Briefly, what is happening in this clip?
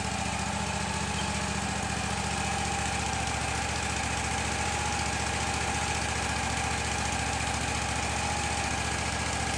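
Tractor engine running steadily, with a steady higher tone above the engine note.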